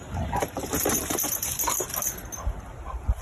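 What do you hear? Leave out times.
Two dogs sniffing and nosing around plastic bags of potting mix and moving over dry grass.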